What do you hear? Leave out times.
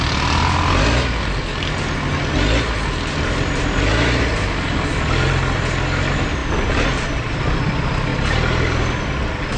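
Toyota Hilux Surf's 2L-TE turbo diesel engine running under varying load as the truck crawls over a rough trail, heard from inside the cab. Repeated sharp knocks and thuds come through as it bounces over roots.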